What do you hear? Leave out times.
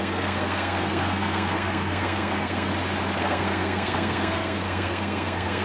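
Ballast regulator working along the track: a steady low engine drone under a continuous scraping rattle of ballast stones pushed by its side plough.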